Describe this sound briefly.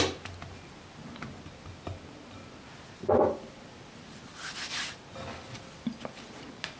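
Silicone spatula scraping and knocking against a glass mixing bowl while gathering stiff scone dough. Scattered taps.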